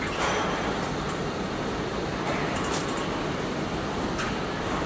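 Car assembly plant floor noise: a steady machinery hum and hiss with a few scattered clicks and knocks.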